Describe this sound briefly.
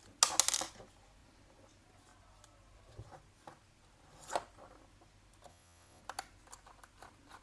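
Small Phillips screwdriver turning tiny screws into a metal laptop hard-drive caddy: light scattered clicks and scratches of metal on metal as the caddy and drive are handled.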